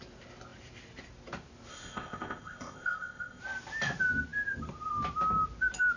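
A person whistling a short tune, a string of held notes stepping up and down, starting about three seconds in and stopping near the end, over faint taps and rustles.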